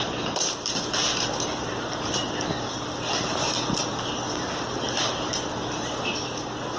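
Irregular light clicking and scratching of small dogs' claws on a tile floor and a fabric sofa as they scramble and play.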